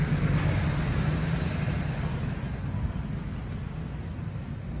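A vehicle engine running with a steady low hum under general street noise. The higher street sounds dim during the second half.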